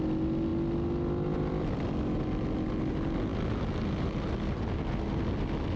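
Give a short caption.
KTM 990 motorcycle's V-twin engine pulling under acceleration.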